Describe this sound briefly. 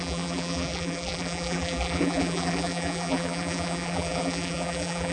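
Engine of heavy street-construction machinery running steadily.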